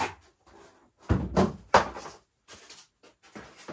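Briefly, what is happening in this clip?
A series of short knocks, taps and rustles as model-plane parts and their packaging are handled and set down on a table.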